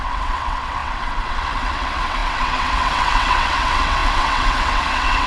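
Wind rushing over an action camera's microphone in paraglider flight, a steady noisy rush with a low rumble that swells about halfway through and eases near the end.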